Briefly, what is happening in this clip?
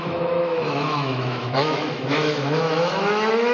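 Competition hatchback's engine revving hard.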